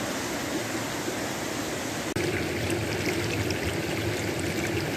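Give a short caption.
Small woodland waterfall and stream rushing steadily over rocks.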